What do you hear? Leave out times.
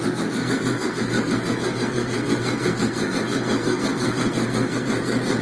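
Stepper motors of a home-built mUVe 3D printer driving the X and Y axes through their belts: a steady mechanical buzz with a fast, even pulse in it.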